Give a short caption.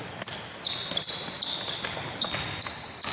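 Basketball shoes squeaking on a wooden gym floor, many short high squeaks as players cut and run, with a few sharp knocks of the ball bouncing.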